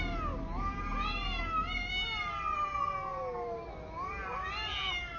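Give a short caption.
Two cats, a seal-point Siamese-type and a black-and-white tuxedo, caterwauling at each other in a territorial standoff: about six long, wavering yowls that rise and fall in pitch, with short gaps between them.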